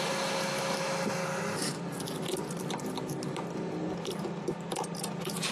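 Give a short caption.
Rapid, irregular clicking and tapping of small hand tools working on an iPhone 14 Pro's body, over a steady low hum.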